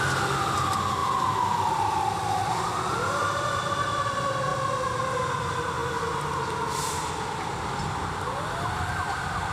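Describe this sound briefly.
Fire truck sirens wailing in long sweeps.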